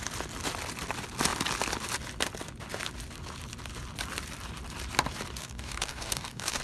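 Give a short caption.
Plastic mailer bags crinkling and rustling as a parcel is handled and opened, with scissors cutting through the plastic.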